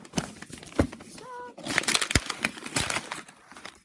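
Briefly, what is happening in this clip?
Paper wrapping being torn and crumpled by hand as a box is unwrapped: irregular crinkling and tearing with short pauses in between.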